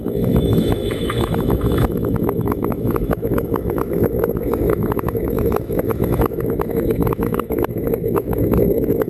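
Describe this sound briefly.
250 cc motorcycle engine running while riding, with wind buffeting the microphone.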